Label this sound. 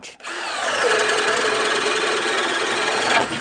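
power drill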